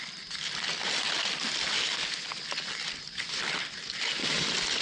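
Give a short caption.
Dry leaf litter rustling and crackling in irregular crunches, as someone moves through it and handles it on the forest floor.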